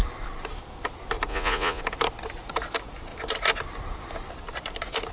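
A quick run of small, light clicks and taps, with a few sharper ones around the middle and near the end: small parts being handled on the open battery case.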